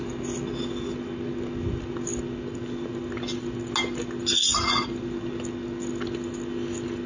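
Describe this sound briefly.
Metal fork clinking and scraping against a ceramic bowl.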